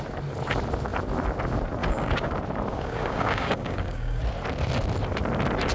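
Wind buffeting the microphone on board a ship, over a steady low rumble, with scattered short knocks and clatters.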